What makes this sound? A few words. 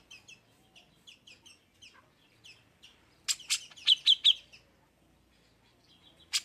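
bulbul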